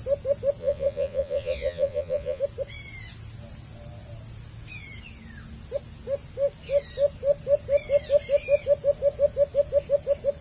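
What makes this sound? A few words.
bird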